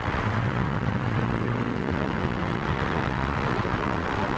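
Engine of a LiAZ-677M bus, a V8 petrol, running under way, heard from inside the cabin over road noise. Its low drone stands out most from about half a second in for some three seconds.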